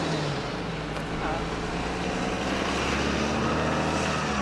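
Street traffic: a road vehicle's engine running with a steady low hum, its pitch stepping slightly about half a second in and again near the end.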